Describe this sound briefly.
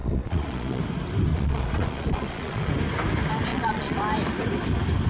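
Loud, low rumbling background noise.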